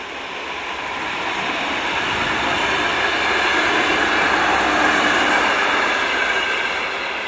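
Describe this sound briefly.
Older VR electric multiple unit train passing close by.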